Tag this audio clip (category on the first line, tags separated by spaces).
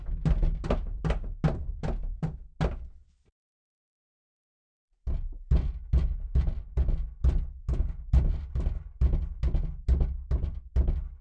Sound effects > Other
door hitting NSFW pounding Wall